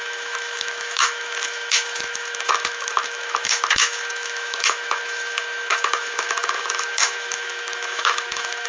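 Irregular sharp clicks and taps, about a dozen, from small metal parts and tools knocking against a Tolomatic air cylinder's head as it is taken apart by hand.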